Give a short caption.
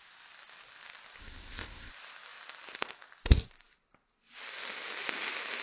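A heated knife blade melting and cutting down through a plastic object clamped in a vise: sizzling and crackling hiss, broken by sharp clicks and knocks.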